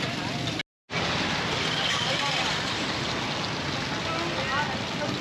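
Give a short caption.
Busy street ambience: traffic and motorbike engines running steadily, with people talking in the background.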